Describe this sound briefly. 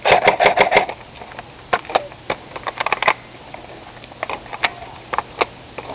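Bursts of rapid fire from skirmish-game guns.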